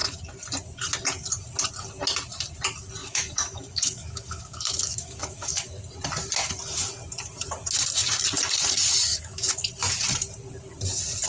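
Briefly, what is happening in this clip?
Irregular clicks, taps and rustling from objects being handled right against the microphone, with stretches of scraping rustle.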